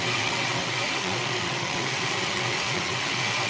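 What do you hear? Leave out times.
Steady machine hum, even in level throughout.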